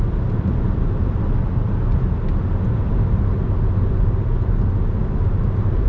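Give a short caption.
Steady low rumble of a car driving at highway speed, heard from inside the cabin.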